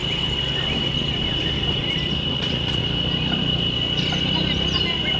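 A steady, high-pitched insect trill, like crickets, holding one pitch throughout over low outdoor background noise.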